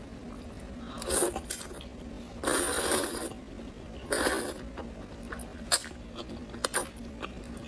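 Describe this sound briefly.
A person eating noodles close to the microphone.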